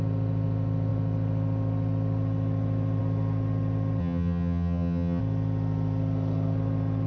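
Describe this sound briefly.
Diesel engine of a truck-mounted crane running at a steady, constant speed while the crane holds and swings a suspended load.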